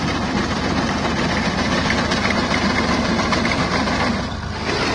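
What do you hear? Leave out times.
Small farm tractor's engine running steadily as it drives a front-mounted reaper through standing wheat.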